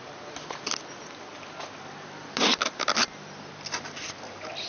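Handling noise from a handheld camera: scattered sharp clicks and rustles, with the loudest cluster of clicks about two and a half seconds in.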